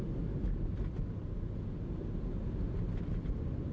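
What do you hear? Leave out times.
Steady engine and road noise from inside the cabin of a Subaru Legacy BH5 wagon driving along at an even pace, its 2.0-litre flat-four boxer engine running under the tyre noise.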